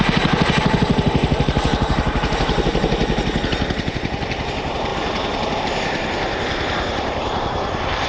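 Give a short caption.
Boeing CH-47 Chinook tandem-rotor helicopter flying low past, its two rotors making a rapid, even blade chop over a steady high turbine whine.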